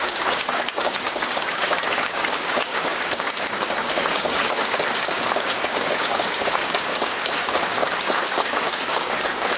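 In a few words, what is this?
applause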